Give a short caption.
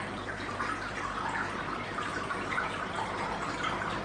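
Aquarium filter's returning water trickling and splashing onto the tank's surface: a steady, faint patter of small drips and splashes.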